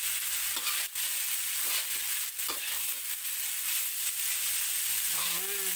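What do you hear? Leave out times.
Metal spatula stirring and tossing fried rice in a hot metal wok: a steady sizzle with frequent scrapes and clinks of the spatula against the wok. This is the last stir-fry of seafood nasi goreng as it nears done.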